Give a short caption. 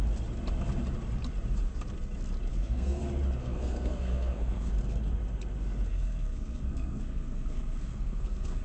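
Ford Ranger 4WD crawling over a rocky dirt track, heard from inside the cab: a steady low rumble of engine and tyres.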